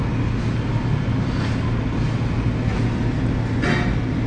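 Flat rice noodles being stir-fried in an open kitchen, over a steady low hum, with a short clatter near the end.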